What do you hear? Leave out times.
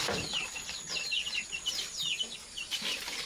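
Small birds chirping over and over, short high chirps that slide downward. A few knocks and rustles of split firewood and dry leaves being pushed into a wood-fired stove.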